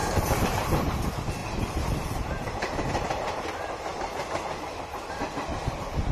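Indian Railways passenger coaches rolling past close by, their wheels clattering over the rails in a continuous clickety-clack over the rumble of the running gear.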